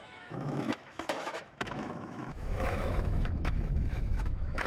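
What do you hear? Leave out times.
Skateboard on concrete.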